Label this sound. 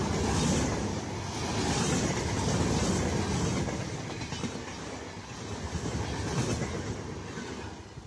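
train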